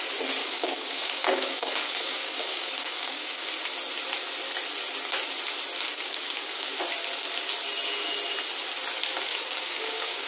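Sliced onions, carrots, beans and green chillies sizzling in hot oil in a steel kadai. The hiss is steady, with a few scattered sharp pops.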